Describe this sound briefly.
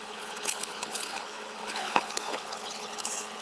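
Hands pulling and scraping soft modelling clay out of a plaster mold: irregular soft clicks, scrapes and squelches, over a steady low hum.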